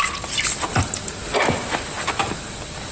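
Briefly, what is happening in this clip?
Water splashing and sloshing in irregular short bursts, with trickling and dripping between them.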